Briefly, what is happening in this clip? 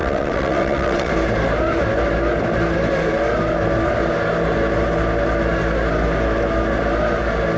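Robotic lawn mower's electric drive and blade motors running steadily: a constant hum with a whine that wavers slightly in pitch.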